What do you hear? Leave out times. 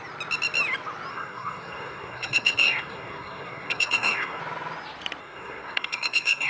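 Red-wattled lapwing calling repeatedly.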